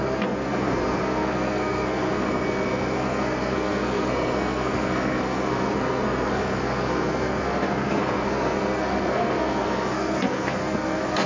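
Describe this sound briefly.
Caterpillar 215 excavator's diesel engine running steadily while the boom and bucket work, with a few sharp clanks.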